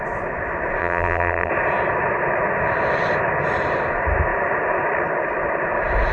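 Steady static hiss from an amateur radio transceiver's speaker while it receives no signal, cut off thin and narrow as through a voice-channel filter.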